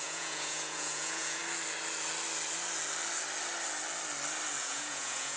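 Case farm tractor's diesel engine running flat out under heavy load while pulling a weight-transfer sled: a loud, steady drone whose pitch wavers slowly up and down.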